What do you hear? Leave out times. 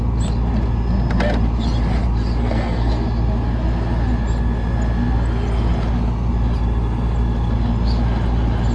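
Traxxas TRX-4 RC rock crawler's electric motor and drivetrain whining steadily at low speed as it crawls up a steep rock pile.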